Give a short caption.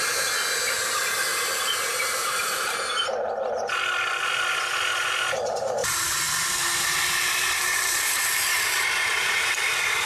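Electric motors and gearboxes of a radio-controlled Huina excavator and wheel loader whining as they work in mud.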